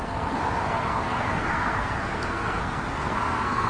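Steady background noise with no distinct events, outdoor ambience coming through an open garage, with one faint tick about halfway.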